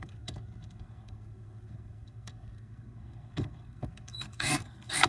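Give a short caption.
Cordless drill driving a Torx screw into a plastic dash panel.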